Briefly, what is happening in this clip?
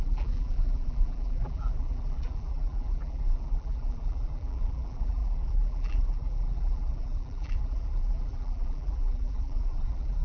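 Car driving slowly, a steady low rumble of tyres and engine heard from inside the cabin, with a few faint clicks.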